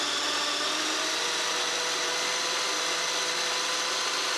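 Small electric food processor running continuously at a steady pitch, pureeing thawed corn kernels with two eggs.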